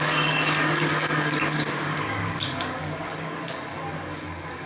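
Moong dal pakodas deep-frying in hot oil in a kadai: a steady hiss and sizzle with many small scattered pops, a little louder in the first two seconds.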